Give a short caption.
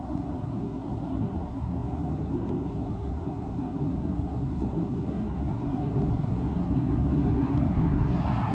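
A steady engine drone with a faint hum, slowly growing louder throughout, from a low-flying aircraft overhead and a car approaching along the road.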